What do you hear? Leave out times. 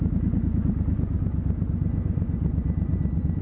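Triumph Scrambler 1200 XC's 1200 cc parallel-twin engine, heard from the rider's seat. It runs in traffic and rolls off to a stop.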